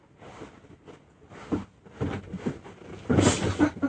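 Rummaging among craft supplies: scattered faint knocks and handling noises, with one louder rustle about three and a half seconds in.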